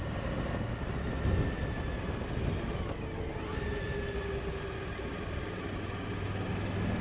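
Suzuki V-Strom motorcycle cruising at about 27 mph, its engine running with a steady note under road and wind noise.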